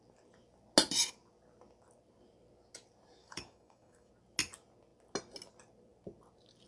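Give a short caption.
Eating sounds: a metal fork clinking and scraping on a plate, with wet chewing and mouth sounds in between.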